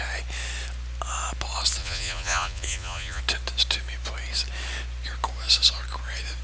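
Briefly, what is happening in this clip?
Low whispering and soft murmured voices with many small clicks and rustles, over a steady low hum.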